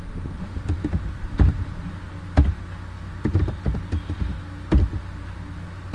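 Computer keyboard being typed on: irregular clicks and taps of keystrokes, with a few heavier key thumps, over a steady low hum.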